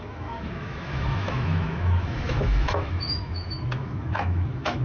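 Several sharp clicks and light knocks of small wooden model-car parts being handled and fitted, closer together in the second half, with a few brief high squeaks over a low hum.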